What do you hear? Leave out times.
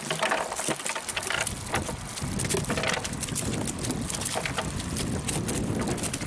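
Wind buffeting the microphone, a rough low rumble that rises and falls, with scattered sharp ticks and rustles throughout.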